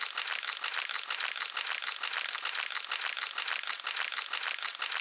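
Dense crackling, crinkling noise made of many fine rapid clicks, high and hissy with almost no low end. It starts suddenly and cuts off abruptly near the end.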